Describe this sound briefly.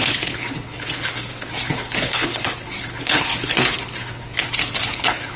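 Irregular light clicks and taps of plastic storage crates and packaged paper items being handled and set in place on a metal wire shelf, over a faint steady low hum.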